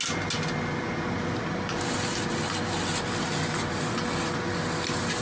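Steady low machine hum with a faint steady tone, broken by a few soft clicks in the first two seconds and one near the end.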